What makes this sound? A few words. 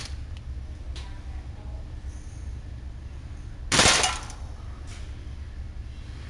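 airsoft gun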